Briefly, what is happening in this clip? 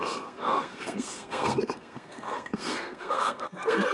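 Stifled laughter and breathy chuckles close to the microphone.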